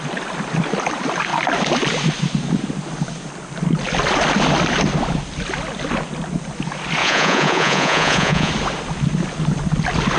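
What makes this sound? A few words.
waves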